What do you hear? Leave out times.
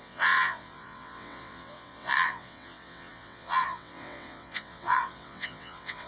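Red fox barking.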